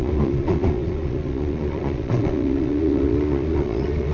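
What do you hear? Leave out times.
Sotetsu 9000 series electric train heard from inside the car: the traction motor and inverter whine climbs steadily in pitch as the train accelerates.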